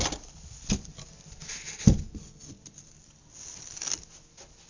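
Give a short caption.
Close handling noise: rustling with scattered knocks and clicks.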